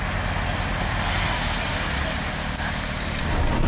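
A low, steady outdoor rumble. About three and a half seconds in, it gives way suddenly to the much louder rush of wind and engine noise of a motorcycle riding along a road.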